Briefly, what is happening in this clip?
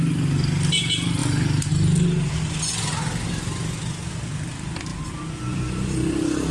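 Motor vehicle engines running, a low rumble that swells and fades as they pass, over a few sharp clicks from a hand rivet tool closing on the aluminium frame.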